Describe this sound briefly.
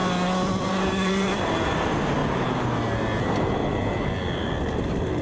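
KTM 150SX two-stroke dirt bike engine, heard close from the rider's seat, running under throttle with its pitch rising and falling as the throttle is worked.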